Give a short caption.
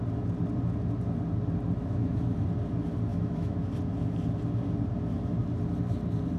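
Steady hum of an electric fan or blower running, with a constant low drone.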